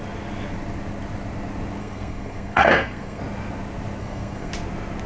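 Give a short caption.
Metal spoons clinking and clattering as they are handled and set down on a kitchen counter.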